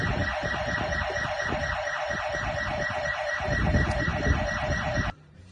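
Home security alarm siren sounding a rapid, repeating warble that cuts off suddenly about five seconds in as the alarm is switched off.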